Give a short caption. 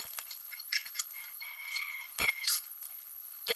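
Metal clicks and clinks from a Zippo lighter being handled.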